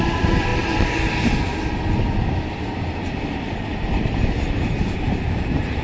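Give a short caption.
Container freight train passing, with the steady rumble of loaded container wagons rolling by on the rails.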